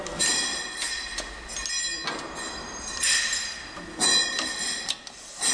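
Semi-automatic round-bottle labeling machine running its label-feed rollers in repeated short cycles. Each cycle gives a high-pitched whine lasting about a second, with clicks of the mechanism between the cycles.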